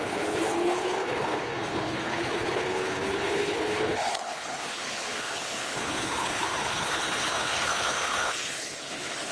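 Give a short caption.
Road traffic at an intersection: cars driving past, their engines rising and falling in pitch as they accelerate away, with tyre noise on the asphalt.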